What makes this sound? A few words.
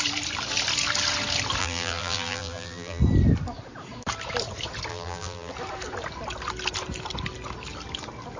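pouring water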